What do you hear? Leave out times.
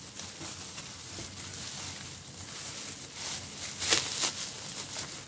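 Plastic bubble wrap being handled and peeled open by hand, crinkling and crackling throughout.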